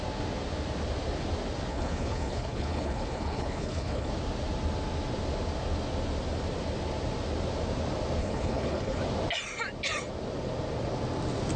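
Automatic car-wash brush and water spray heard from inside the car: a steady, loud scrubbing rumble as the rotating brush passes over the body. About nine and a half seconds in, two short sharp sounds close by.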